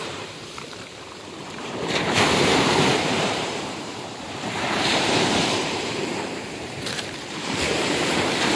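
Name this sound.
sea waves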